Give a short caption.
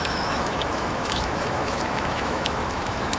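Fox squirrel gnawing kernels off an ear of white corn.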